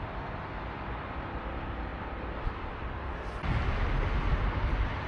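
Steady rumble of a moving vehicle, which gets suddenly louder and fuller about two-thirds of the way through.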